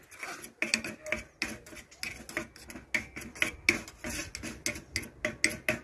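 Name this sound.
spoon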